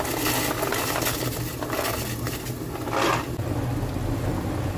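Water boiling hard in a steel pot with sweet corn kernels just tipped in, a steady bubbling. A brief louder burst of noise comes a little over three seconds in.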